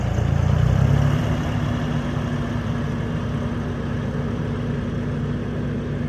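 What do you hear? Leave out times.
2015 John Deere 5075 tractor's diesel engine running as the tractor drives around.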